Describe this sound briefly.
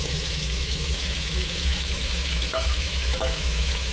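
Hot oil in a clay pot sizzling as marinated chicken is tipped in on top of frying potatoes.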